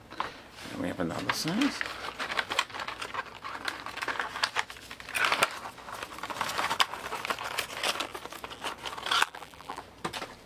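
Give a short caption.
Crinkling, crackling and tearing from a splint and its wrapping being handled close to the microphone. Separate sharp crackles come first.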